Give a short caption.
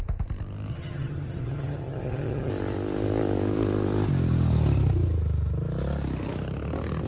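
Racing sport quads pass close by one after another, their engines swelling and fading with each pass as they rev on the dirt trail.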